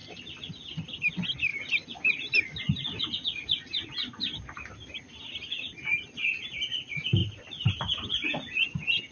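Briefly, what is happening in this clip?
A crowd of newly hatched ducklings peeping continuously, a dense chatter of short high chirps.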